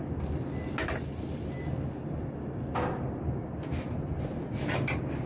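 Sharp metal clanks from a small portable stainless-steel barbecue grill as the lid and skewers knock against it. There are three, about two seconds apart, the first and last each a quick double knock.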